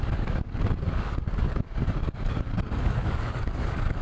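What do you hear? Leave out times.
Wind rushing and buffeting on the camera microphone over the running of a Honda CB500X's parallel-twin engine, riding along at road speed.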